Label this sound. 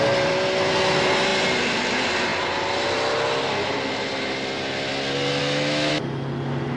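motorcycle engine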